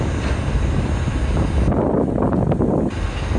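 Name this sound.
heavy machinery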